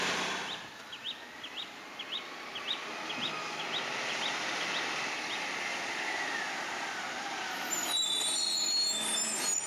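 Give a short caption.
2021 Peterbilt 520 refuse truck with a New Way Sidewinder automated side-loader.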